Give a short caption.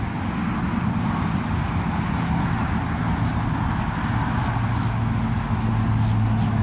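Low, steady engine hum of a vehicle.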